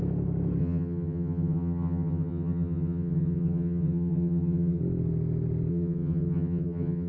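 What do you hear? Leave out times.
Yamaha MT-09's inline three-cylinder engine through a Yoshimura R55 slip-on exhaust, ridden on the road. It holds a steady cruise.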